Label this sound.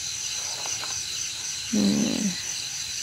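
cat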